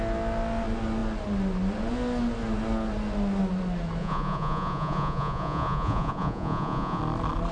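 Toyota MR2 race car's engine heard from inside the stripped-out cabin at racing speed. The engine note dips briefly about one and a half seconds in, then the revs fall steadily and hold lower. About halfway through, a steady higher-pitched hiss joins the engine note.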